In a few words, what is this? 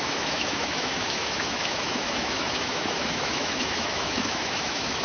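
rain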